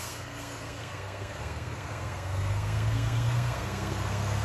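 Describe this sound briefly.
Kanto Railway Joso Line diesel railcar arriving, with several short high-pitched squeals as it slows over its low, steady engine idle.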